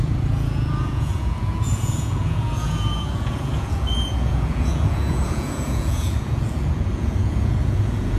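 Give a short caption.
Street traffic noise: a steady low rumble of vehicles.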